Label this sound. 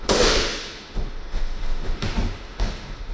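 breakfall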